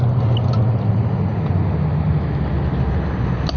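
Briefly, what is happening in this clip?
Road traffic noise.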